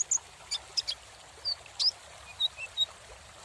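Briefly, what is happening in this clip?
Van Hasselt's sunbird (kolibri ninja) singing: rapid runs of high, thin chirps and short trills with brief pauses between phrases, over a steady background hiss.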